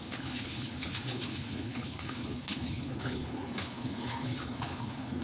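Egg fried rice sizzling on a teppanyaki steel griddle while two metal spatulas chop, toss and scrape it, with frequent sharp clinks of the blades against the steel. A steady low hum runs underneath.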